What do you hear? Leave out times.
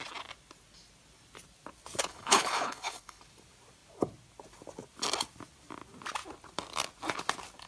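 Latex balloons handled and rubbed by hands, with scissors snipping at a balloon's tied neck: an irregular string of short rubbery scrapes, crinkles and clicks.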